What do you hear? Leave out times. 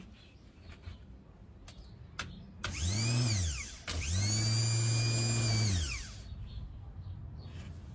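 12 V motorbike/quad bike DC starter motor run straight off a battery lead, with no load: about seven short runs.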